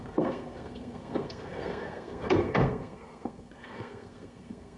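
A door being handled and shut: two pairs of sharp knocks, the second pair about two and a half seconds after the first.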